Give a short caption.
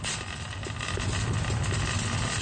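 Wire shopping cart being pushed over pavement: a steady rolling rumble from its wheels with many small rattles.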